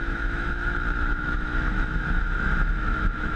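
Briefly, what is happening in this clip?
Honda dirt bike engine running at a steady cruising speed.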